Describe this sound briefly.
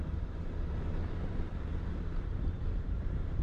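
Motorcycle engine running under way, with wind and road noise.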